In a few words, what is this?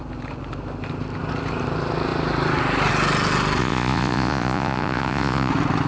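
engine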